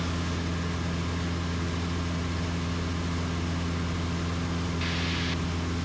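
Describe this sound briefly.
Super Decathlon's piston engine and propeller droning steadily in cruise, heard from inside the cockpit with an even hiss of air noise.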